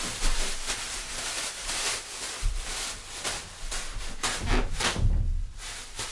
Sound effects > Objects / House appliances
A series of me recording multiple takes in a medium sized bedroom to fake a crowd. Clapping/talking and more atypical applause types and noises, at different positions in the room. Here interacting with different objects and stuff. Recorded with a Rode NT5 XY pair (next to the wall) and a Tascam FR-AV2. Kind of cringe by itself and unprocessed. But with multiple takes mixed it can fake a crowd. You will find most of the takes in the pack.